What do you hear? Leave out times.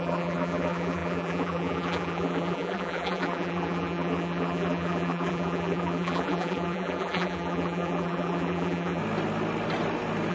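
JCB backhoe loader's diesel engine running steadily at an even speed, with a few faint knocks along the way.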